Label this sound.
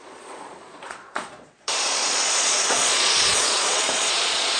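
vacuum cleaner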